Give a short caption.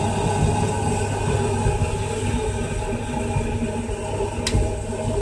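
Scharpf (Merloni) front-loading washing machine running a cottons 80 °C program, its drum turning with laundry over a steady motor hum.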